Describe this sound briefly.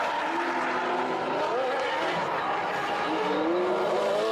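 A drift car's engine revving up and down hard through a long run of slides, over the continuous squeal and scrub of tyres skidding sideways.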